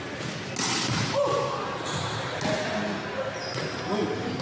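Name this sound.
volleyball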